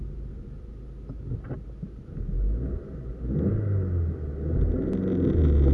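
Opel Corsa C's 1.2-litre four-cylinder petrol engine, heard from inside the cabin. It idles quietly at first, then from about halfway in it revs up and pulls away under hard acceleration, growing steadily louder.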